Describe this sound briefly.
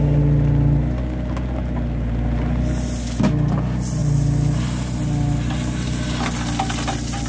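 Diesel engine running steadily while an excavator's clamshell grab drops crushed stone into a steel truck bed.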